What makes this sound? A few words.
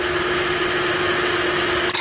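voice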